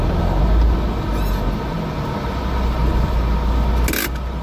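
Alfa Romeo 75 engine running at low revs as the car creeps forward, heard from inside the cabin, with a brief harsh rasp near the end.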